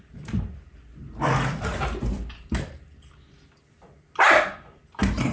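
A Belgian Malinois and a corgi play-fighting: irregular bursts of rough dog noise, with one short, loud bark about halfway through.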